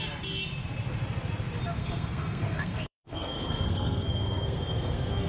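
Busy street ambience: a steady low rumble with scattered crowd voices and motorbike traffic. The sound cuts out briefly about three seconds in, then resumes.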